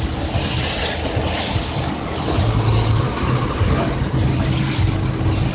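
Steady hiss of water spraying in an automatic car wash bay, over the low hum of an idling car engine.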